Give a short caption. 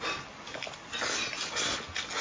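Eating sounds: chopsticks clicking and scraping against a rice bowl held to the mouth as rice and stew are shoveled in, with slurping and chewing in short irregular strokes.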